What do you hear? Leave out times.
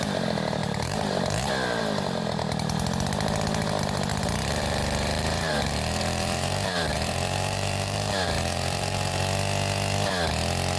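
Stihl 070 two-stroke chainsaw running at high revs while ripping a pine log lengthwise. Its engine note dips sharply now and then and recovers.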